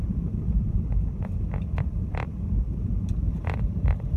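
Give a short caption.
Steady low rumble of a car driving on a snow- and ice-covered road, heard from inside the cabin.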